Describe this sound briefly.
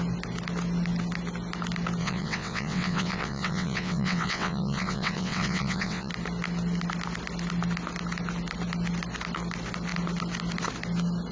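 BlackBerry Storm 9530's clickable touchscreen clicking down under the thumbs while a sentence is typed.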